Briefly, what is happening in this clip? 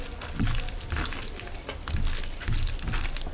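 Fingers mixing mutton biryani on a steel plate: small wet, sticky clicks and squishes of rice and meat being worked by hand.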